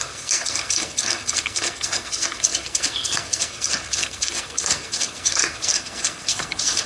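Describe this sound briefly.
Hand socket ratchet clicking in quick runs as lug nuts are loosened and spun off a car's rear wheel, with light metallic clinks of the socket on the nuts.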